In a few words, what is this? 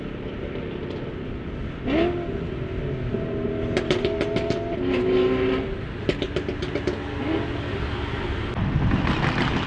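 car exhaust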